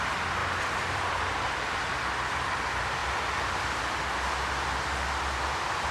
Rathauspassage parking garage bridge
ambient soundscape from the bridge of the parkplatz, Aporee workshop
Germany